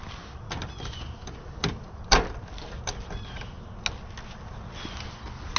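Scattered clicks and knocks of tools and parts being handled during heat pump electrical checks, the sharpest about two and a half seconds in.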